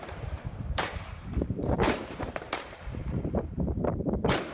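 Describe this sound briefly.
A homemade firecracker cake of Dutch flash bangers (Thunderking, Corsair Thunder, Sick 6 and Choeet Shocks), linked by fuse, going off one after another.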